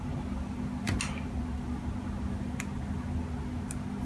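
Small plastic clicks as a white plastic servo arm is pressed onto a small RC servo's output shaft, which it clips onto without a screw: a quick double click about a second in, then single clicks near three and four seconds, over a steady low hum.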